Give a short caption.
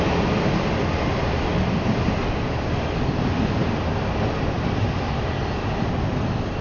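Double-stack intermodal freight train's well cars rolling past on steel rails: a steady rumble of wheels and cars, with faint high wheel-squeal tones coming and going.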